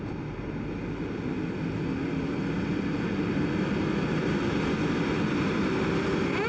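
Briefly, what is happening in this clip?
2018 Seagrave Marauder fire engine pulling out.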